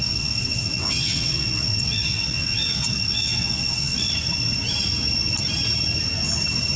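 Steady high-pitched drone of insects, with a run of short chirps in the middle and a few faint clicks.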